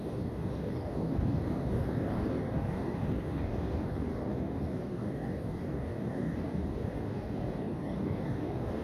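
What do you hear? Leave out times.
Sea surf washing onto a sandy beach, with wind buffeting the microphone in a steady low rumble.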